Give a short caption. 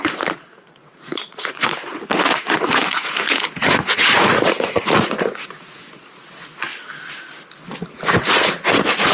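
Rustling, crinkling and crunching in irregular bursts with short pauses in between.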